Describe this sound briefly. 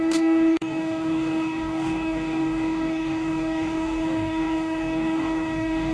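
Hydraulic press's pump motor humming steadily.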